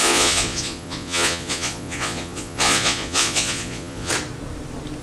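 Foil wrapper of a Panini Prizm football card pack crinkling as it is torn open, loudest in the first half second, followed by a few short rustles and clicks as the stack of cards is slid out.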